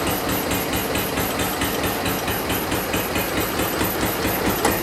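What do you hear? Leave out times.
Hanomag R16 tractor's diesel engine running steadily with an even, rapid knocking beat while it drives the hydraulic pump for a test of the rear hydraulic lift.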